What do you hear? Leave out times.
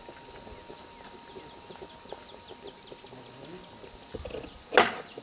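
Chef's knife chopping bell peppers and carrots on a wooden cutting board: separate sharp knocks at irregular intervals.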